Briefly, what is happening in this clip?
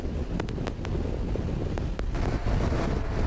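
Yamaha Ténéré 700 parallel-twin motorcycle engine running at a steady pitch.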